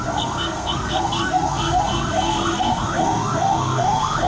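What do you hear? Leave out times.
Siren yelping.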